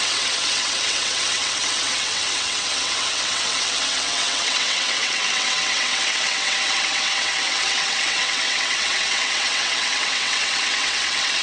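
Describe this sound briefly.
Band sawmill running steadily as its blade rips lengthwise through a beam of hard small-leaf acacia, a continuous loud hiss of blade in wood.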